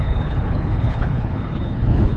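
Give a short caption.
Road traffic: a steady low engine rumble from motor vehicles.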